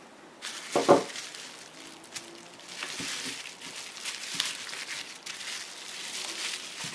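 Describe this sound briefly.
Clear plastic packaging crinkling and rustling in bursts as brake pads are handled and laid out on it.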